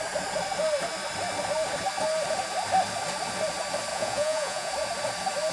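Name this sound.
stepper motor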